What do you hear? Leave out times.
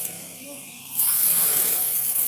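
Homemade pressure washer's water jet spraying against a motorcycle's frame and footrest.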